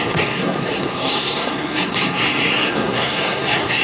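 A person breathing close to the microphone: a run of short breathy hisses, with one sharp knock just after the start.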